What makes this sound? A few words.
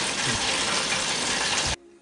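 frying oil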